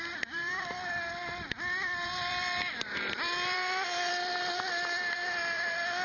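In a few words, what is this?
RC car engine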